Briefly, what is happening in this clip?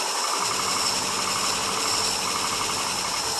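International 392 V8 running steadily with its open four-barrel carburetor, at its first start after decades of sitting.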